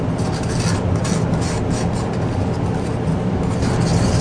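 A stick scraping and rubbing inside a small mixing cup in irregular, scratchy strokes while two-part casting resin is stirred together.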